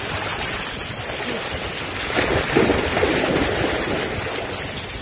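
A black puppy digging in sand with its front paws, the sand scraping and scattering, louder for about a second in the middle. Steady wind noise on the microphone runs underneath.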